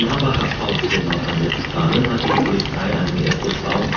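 A litter of three-week-old puppies lapping and smacking at a shared bowl of mush: a dense run of small wet clicks and slurps.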